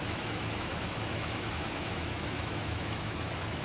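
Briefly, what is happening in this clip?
Tomato harvester and its conveyors running at work.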